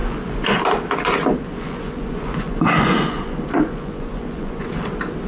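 A metal-tipped wooden sculpting tool clicks against the workbench as it is handled, a quick cluster of light clicks about half a second in. Around two and a half seconds in it gives a short scrape across the clay, then one more click.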